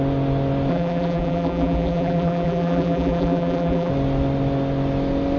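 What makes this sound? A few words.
motorcycle exhaust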